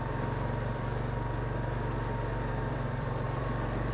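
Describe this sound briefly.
Quad bike engine running steadily under load as it climbs a steep track, its pitch drifting slightly up and down.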